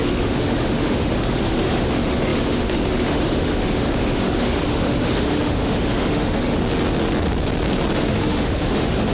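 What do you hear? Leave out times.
Mercury MerCruiser 496 Mag HO 8.1-litre big-block V8 powering a Pantera 24 speedboat at speed, running hard and steady over a rush of wind and water spray.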